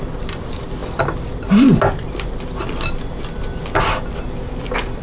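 Scattered small cracks and clicks of cooked shellfish shells being peeled by hand, with light clinks of plates and bowls.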